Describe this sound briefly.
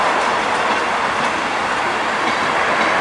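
Passenger train coaches rolling past on the track: a steady rumble of wheels on rails.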